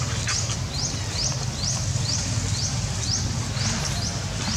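Short high chirps, each rising in pitch, repeated about twice a second over a steady low rumble, with a faint crackle about half a second in.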